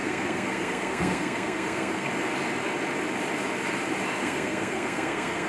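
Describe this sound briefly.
Steady whir of commercial kitchen ventilation and equipment, a constant rushing noise with a few fixed hum tones. Now and then a small knock or tap.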